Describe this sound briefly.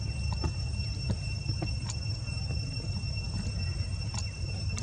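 Steady high-pitched insect drone over a low rumble, with scattered faint clicks.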